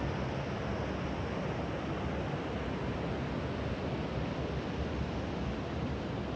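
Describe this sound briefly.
Water of a small creek rushing over rock ledges in cascades: a steady, even rush with no breaks.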